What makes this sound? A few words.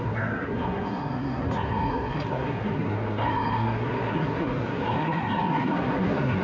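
rushing noise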